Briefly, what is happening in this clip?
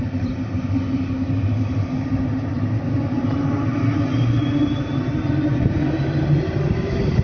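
Aircraft engines running steadily, a continuous low hum over a noisy roar.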